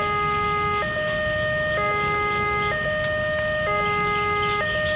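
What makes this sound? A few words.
crossing alarm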